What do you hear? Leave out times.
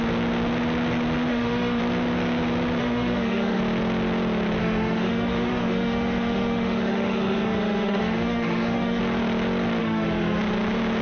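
Blade 350 QX3 quadcopter's four brushless motors and propellers running, heard up close from its onboard camera: a loud, steady drone whose pitch wavers with the throttle.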